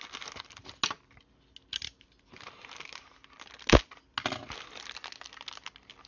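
Clear plastic parts bags crinkling as they are handled and pulled at, with a few sharp clicks and one loud knock about three and a half seconds in.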